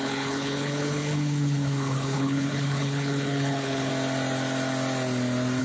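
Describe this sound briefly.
Off-road 4x4 competition vehicle's engine revving hard under load in deep mud.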